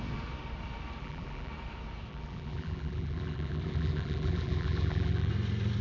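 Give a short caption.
A lead consist of four BNSF diesel locomotives approaching and passing at track speed, pulling an intermodal stack train.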